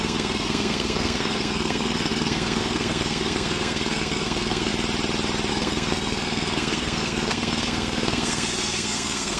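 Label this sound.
circular saw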